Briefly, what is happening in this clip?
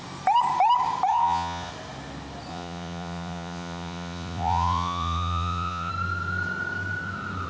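Fire engine (2007 Spartan Gladiator / Smeal pumper) leaving its station.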